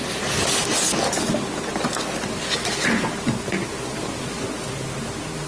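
Sheets of paper rustling and being shuffled, with a few light knocks and clicks as a Bible is closed on them at a wooden pulpit. The handling stops about three and a half seconds in, leaving quiet room tone.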